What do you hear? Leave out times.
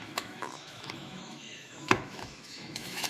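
Plastic remote and cardboard box insert being handled as the remote is lifted out of its box: light clicks and taps.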